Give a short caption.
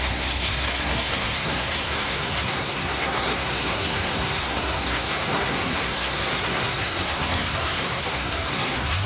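Heavy rain pouring steadily onto a street, plants and roofs, with water running off the roof edge.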